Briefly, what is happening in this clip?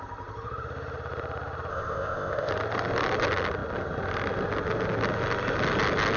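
Motorcycle engine running on the move, with wind rushing over the onboard camera's microphone.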